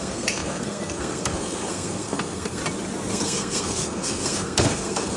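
Stir-frying in a wok over a strong gas burner: a steady rush of burner noise and sizzling, with the metal spatula clanking against the wok a few times. The loudest clank comes near the end.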